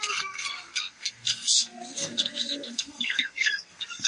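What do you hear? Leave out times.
A flock of budgerigars chirping and chattering: a dense, overlapping run of short chirps and warbling calls.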